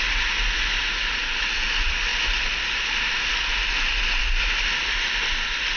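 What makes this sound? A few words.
river rapids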